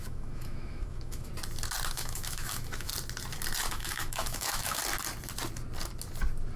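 Foil wrapper of a football card pack being crinkled and torn open by hand. A dense crackling starts a couple of seconds in, is loudest near the end of the tearing, and stops about a second before the end.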